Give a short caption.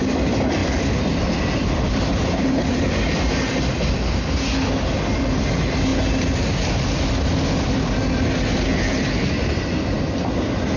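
Autorack freight cars rolling past close by: a loud, steady rumble of steel wheels on rail.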